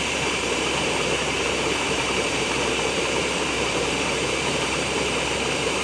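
Countertop blender motor running steadily at speed, whirring through a full jug of liquid ice-cream base of milk, condensed milk and ants.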